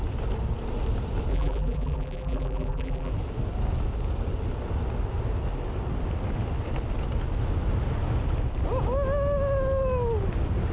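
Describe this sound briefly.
Wind rushing over an action camera's microphone during a downhill ride on an e-mountain bike: a loud, steady rush.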